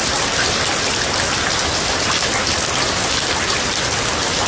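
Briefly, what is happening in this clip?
Steady rain falling: an even hiss of rain with many separate drops hitting close by, no thunder.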